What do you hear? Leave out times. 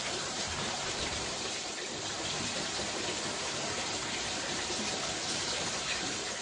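Water running steadily in a shower during a dog bath.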